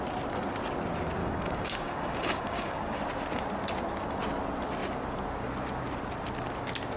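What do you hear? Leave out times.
Bonsai pruning scissors snipping twigs of a Lebanon cedar.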